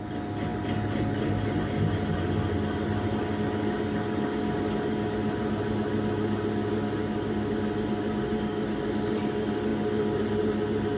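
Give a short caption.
RMT TGB14 CNC pipe-threading machine running.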